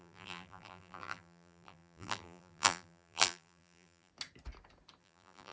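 Irregular sharp clicks and taps from GraviTrax marble-run pieces being reset by hand, with two louder clicks about two and a half and three and a half seconds in.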